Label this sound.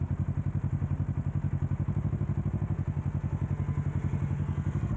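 motorcycle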